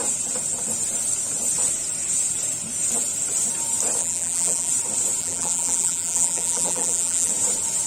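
Sliced onions sizzling steadily in hot oil in a non-stick kadai, being fried for beresta, with a wooden spatula stirring and scraping them in irregular soft strokes.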